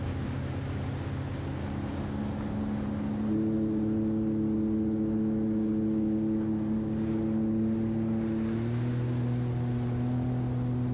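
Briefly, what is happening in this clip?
Sea-Doo GTX 170 jet ski's three-cylinder Rotax engine running under way at cruising speed over water noise. Its steady hum steps up and down in pitch several times as the throttle changes.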